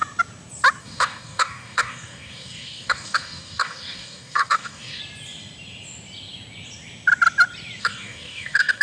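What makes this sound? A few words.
turkey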